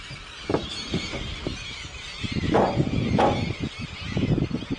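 A large flock of gulls calling continuously, with several louder single cries standing out, over a low rumbling noise.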